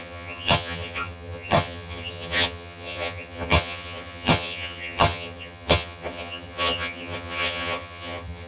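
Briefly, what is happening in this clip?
Hand hoe chopping into soil around cassava roots to dig them out.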